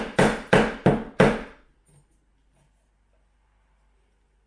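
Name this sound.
hammer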